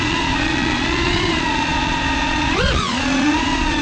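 Brushless motors and ducted propellers of a GEPRC CineLog35 cinewhoop drone whining in flight, the pitch wavering with the throttle and dipping then surging sharply about three seconds in.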